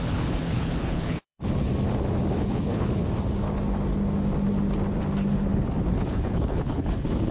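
Speedboat engine running at speed, with wind buffeting the microphone and water rushing and splashing against the hull. The sound drops out completely for a moment about a second in. The engine note fades about five and a half seconds in, leaving mostly wind and water.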